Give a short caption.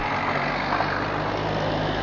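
Street traffic.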